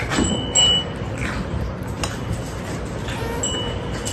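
Kittens eating from a stainless steel bowl, with small clicks and clinks of food and teeth against the metal. A few short, high ringing tones sound through it, twice fairly clearly.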